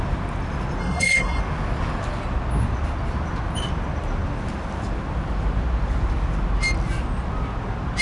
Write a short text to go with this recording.
a spring for securing a yacht to the pier. creaking as the boat bobs on gentle waves